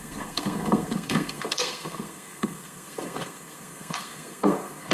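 Boat battery and its cables handled inside a plastic console locker as the battery is freed and lifted out: scattered clicks and rustles, then two heavy knocks near the end.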